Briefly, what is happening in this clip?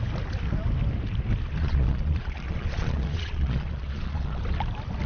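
Wind buffeting the kayak's bow-mounted camera microphone as a gusty low rumble, over river water rippling and splashing against the kayak's hull.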